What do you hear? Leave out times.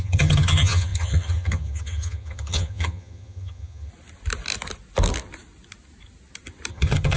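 Stitching awl pushed by hand through thick layered leather, in several short bursts of clicking and scraping with quiet gaps between holes.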